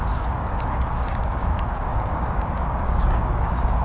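Steady low rumble of wind buffeting the microphone, with faint scattered clicks on top.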